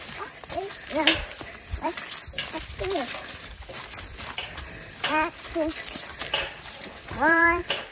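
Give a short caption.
Several short wordless voice sounds, each bending in pitch.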